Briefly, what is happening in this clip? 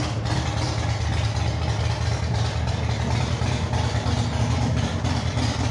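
Big Dog custom motorcycle's V-twin engine idling steadily, an even low pulse through its chrome exhaust pipes.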